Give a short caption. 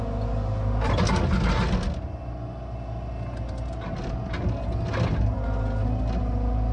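Excavator's diesel engine running steadily under digging load, with several short clanks and scrapes as the bucket works the ditch.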